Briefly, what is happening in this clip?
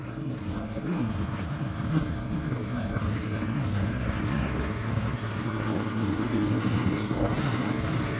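Bus engine and road noise heard from inside the moving bus, growing gradually louder, with indistinct voices in the background.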